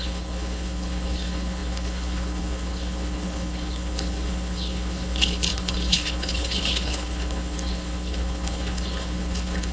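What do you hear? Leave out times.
Steady low electrical mains hum.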